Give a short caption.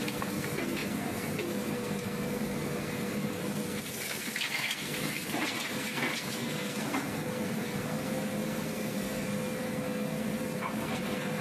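JCB backhoe loader's diesel engine running steadily, heard from inside the cab while the backhoe is being operated. A steady whine sits above the engine.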